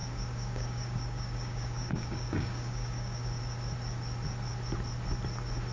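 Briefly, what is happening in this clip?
Computer mouse clicking a few times, short sharp clicks over a steady low hum and a high, evenly pulsing chirp.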